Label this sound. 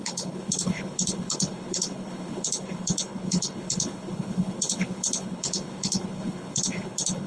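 computer mouse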